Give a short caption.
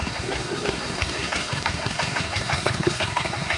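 Kubota two-wheel walking tractor's single-cylinder diesel engine running steadily with a rapid, even firing beat as it pulls a disc plough through the soil.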